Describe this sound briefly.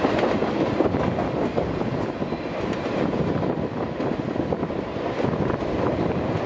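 Freight train cars rolling past at a steady pace, with a continuous rumble and the clickety-clack of wheels over the rails.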